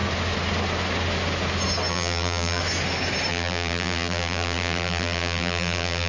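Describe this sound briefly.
Heavy diesel machinery running steadily.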